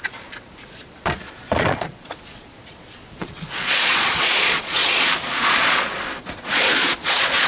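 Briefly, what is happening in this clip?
Cloth rubbing back and forth over a plastic dashboard in quick repeated strokes.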